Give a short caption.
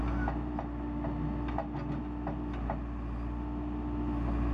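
Case 580D backhoe loader's engine running steadily while the backhoe boom swings and the bucket moves.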